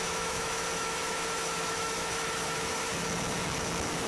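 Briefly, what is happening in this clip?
Align T-Rex 500 ESP electric RC helicopter in flight, heard through its onboard camera's microphone: a steady, unchanging motor whine with several high tones over a loud, dense rushing noise from the rotors and vibration.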